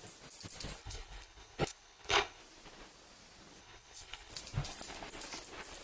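Small bell jingling as a cat moves and plays, in quick runs of light, high tinkles. The tinkling comes in two spells, with one soft thump or rustle between them.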